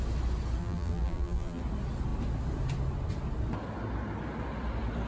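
Steady low rumble of a city bus's engine and road noise heard from inside the bus, with two faint clicks about two and a half seconds in; near the end it gives way to slightly quieter street traffic noise.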